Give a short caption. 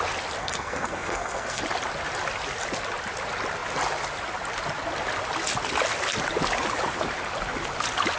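Shallow river running over stones: a steady rushing, babbling water sound.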